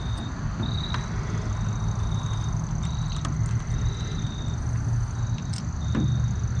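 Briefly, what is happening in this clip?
Outdoor ambience of insects chirping.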